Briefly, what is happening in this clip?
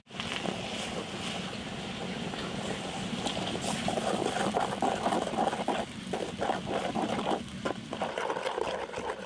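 Wooden chopsticks mixing flour and water in a metal pot, with frequent clicks and scraping against the pot over a steady low rumbling background.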